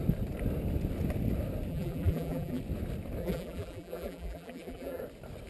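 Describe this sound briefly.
Mountain bike ridden fast down a rough forest dirt trail.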